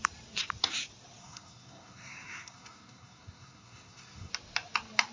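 Sharp clicks in two short runs of about four each, one about half a second in and one near the end, with quiet between.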